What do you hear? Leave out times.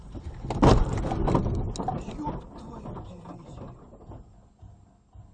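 Car crash heard from inside the dashcam car.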